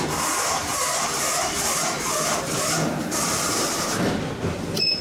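A rhythmic scraping, rustling noise at about two strokes a second, then about five seconds in a sharp click with a short high beep as the elevator car's floor button is pressed and accepts the call.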